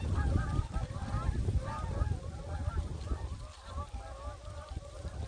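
A flock of geese honking, many calls overlapping, thinning out toward the end, over a low rumble on the microphone.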